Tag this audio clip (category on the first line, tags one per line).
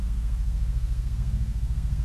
Soundscapes > Nature
data-to-sound
Dendrophone
artistic-intervention
sound-installation
field-recording
alice-holt-forest
weather-data
natural-soundscape
soundscape
modified-soundscape
raspberry-pi
phenological-recording
nature